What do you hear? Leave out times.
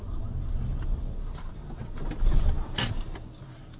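Low rumble of a car moving slowly.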